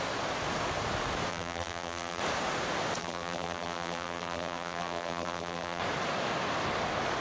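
Steady rush of strong wind, with a few faint clicks about one and a half and three seconds in.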